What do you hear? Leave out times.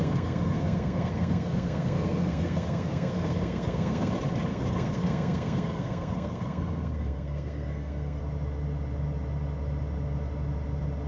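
Kubota DC-105X combine harvester's diesel engine running steadily under load while it cuts and threshes rice, a low drone over a broad mechanical noise.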